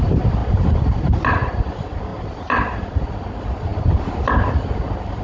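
Cleaver knocking on a wooden cutting board while slicing garlic cloves: three sharp knocks, each with a brief ring, spaced between one and two seconds apart.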